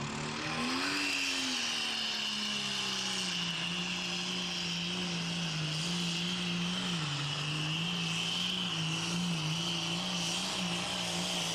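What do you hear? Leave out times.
International Harvester light limited super stock pulling tractor's turbocharged diesel engine running at full power while pulling the weight-transfer sled.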